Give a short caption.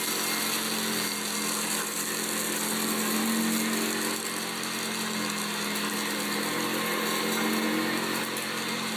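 1979 Hoover U4082 Contract upright vacuum cleaner, the commercial version of the Hoover Senior, running on carpet: a steady motor hum with rushing air. Its pitch swells and dips briefly a couple of times as it is pushed along.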